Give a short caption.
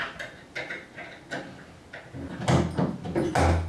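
Irregular metal clicks and knocks from an old door lever handle being unscrewed with an Allen key and pulled off the door.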